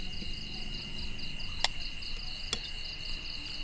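Crickets and other insects chirping: a steady high ring and a fast, evenly pulsing chirp. Two brief sharp clinks about two and three seconds in are a spoon against a ceramic bowl as fish sauce is scooped.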